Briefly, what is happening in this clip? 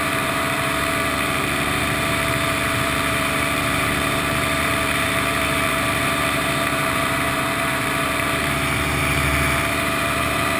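Paramotor engine and propeller running steadily in flight, holding a near-constant pitch.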